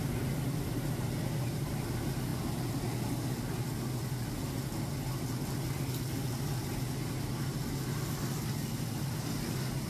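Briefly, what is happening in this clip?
A pack of big-block modified dirt cars running together at low speed under caution, their big-block V8 engines making a steady, loud low drone.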